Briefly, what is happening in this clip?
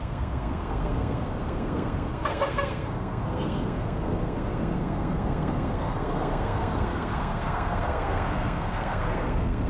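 Steady road noise from a car driving through town streets, with wind rumbling on the microphone.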